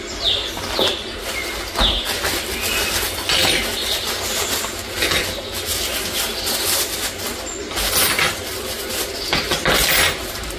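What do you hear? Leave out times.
Cups and spoons clinking and knocking as they are handled, a series of separate sharp clinks at uneven intervals.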